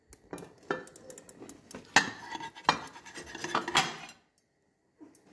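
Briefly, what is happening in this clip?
A metal pan and a ceramic plate clatter as a cooked flatbread is turned out of the pan onto the plate.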